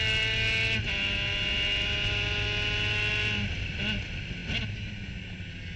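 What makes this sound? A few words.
race car engine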